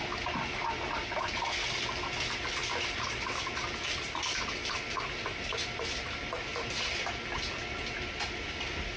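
Chicken frying in olive oil in a skillet, with a steady, irregular crackling and popping.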